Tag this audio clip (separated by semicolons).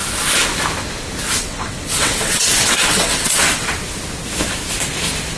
disposable; elastic; gloves; ktichen; rubber; stretching